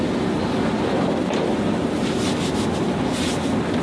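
Chiropractic thrust on the upper back during the patient's exhale: one short sound about one and a half seconds in, then a quick cluster of light cracks from the thoracic spine joints, over a steady room hiss.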